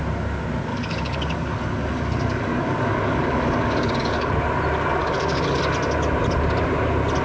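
Distant drone of a 3TE10M diesel locomotive's two-stroke opposed-piston diesels working under load with a freight train, steady and slowly growing louder as it approaches. Short bursts of high-pitched bird chirping come and go over it.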